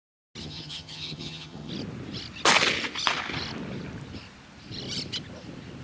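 Birds chirping and calling over a large flock of doves in flight. A loud shotgun shot rings out about two and a half seconds in, with a fainter shot just after.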